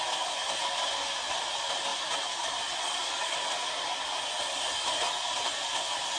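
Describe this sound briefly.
Large log band saw running steadily while sawing timber: a continuous whine over hissing noise.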